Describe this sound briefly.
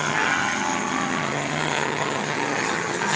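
Race car engines lapping an oval track, the pitch climbing and dropping as they accelerate down the straights and lift for the turns. The sound swells loudly several times as cars come past the grandstand.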